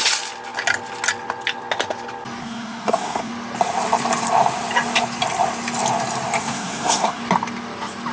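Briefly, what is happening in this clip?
Dishes and cutlery clinking and clattering.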